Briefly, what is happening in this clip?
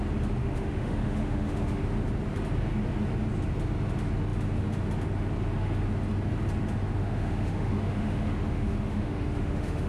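A bus engine running steadily while the bus drives along an open road, heard from on board as a constant drone.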